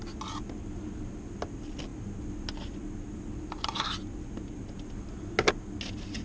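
A fork scraping and clicking against a tub of wet cat food as the food is scooped out onto a paper plate. There are scattered small clicks and scrapes, with two sharper knocks a little before the end, over a steady low hum.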